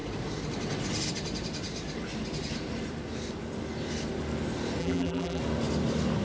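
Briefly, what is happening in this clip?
Small caged birds chirping in short, scattered calls over a steady low background rumble.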